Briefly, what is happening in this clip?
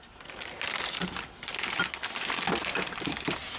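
Small cast-iron and steel stapler parts clinking as they are handled and dropped into a plastic freezer bag, with repeated bursts of plastic-bag rustling.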